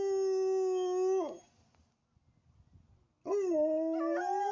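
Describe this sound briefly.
Alaskan Malamutes howling in long, wavering drawn-out notes.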